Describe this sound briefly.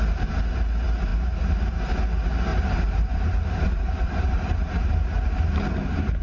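Fighter jet engines heard from inside the cockpit.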